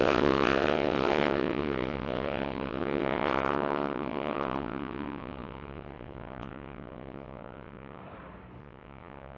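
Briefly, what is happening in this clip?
Spanish Air Force F/A-18 Hornet's twin General Electric F404 turbofan jet engines passing in a display flight.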